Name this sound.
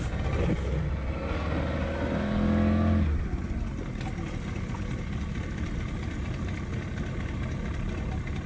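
outboard motor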